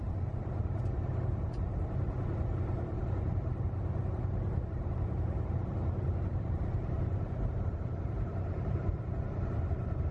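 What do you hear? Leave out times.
Semi-truck on the move: steady engine and road noise, strongest in the low range, unchanging throughout.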